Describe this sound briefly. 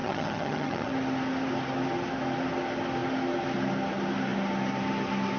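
Heavy rain pouring down onto corrugated metal roofs and palm foliage, a steady dense hiss. A steady hum of several held tones runs underneath.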